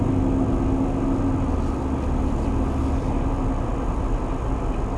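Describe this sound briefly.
Mercedes-Benz car's engine and tyre noise heard from inside the cabin: a steady low rumble.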